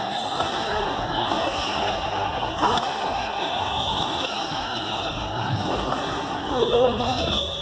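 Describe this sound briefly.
A squash rally.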